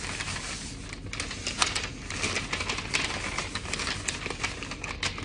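Parchment paper rustling and crinkling as dry macaron ingredients (almond flour and sugar) are shaken off it into a bowl of batter, with many small scattered ticks.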